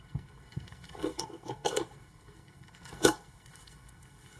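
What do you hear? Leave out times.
Intermittent clicks, knocks and light rattles of black plastic enclosure halves and small tools being handled and set down on a workbench cutting mat.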